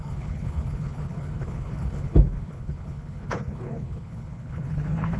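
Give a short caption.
2011 GMC Yukon's V8 engine idling.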